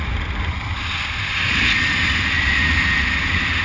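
Wind buffeting a body-worn camera's microphone during parachute canopy flight: a steady low rumble with a rushing hiss that grows slightly louder about halfway through.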